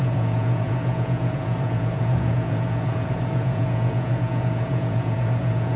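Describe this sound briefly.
A steady machine hum: a constant low drone with two faint, steady higher tones above it.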